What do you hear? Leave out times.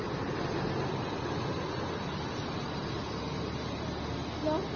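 Diesel coach engines running.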